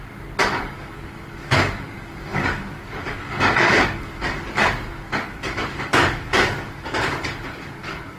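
Ping-pong ball knocking against the wooden end stop of its clear tube, about a dozen irregular knocks, the loudest about three and a half seconds in, over a faint steady hiss.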